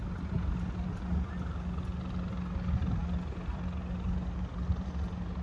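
A steady low engine drone with a constant hum running underneath, like a large vehicle engine running.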